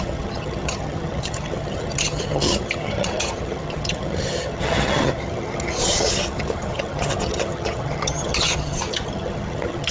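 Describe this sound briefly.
Close-up eating of instant noodles: wet chewing and slurping, in a string of short irregular sounds with a few longer slurps, and metal chopsticks clicking against the plate.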